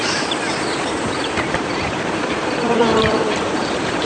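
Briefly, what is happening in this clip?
Wildlife ambience at a carcass by the water: buzzing insects and short bird chirps over a steady background.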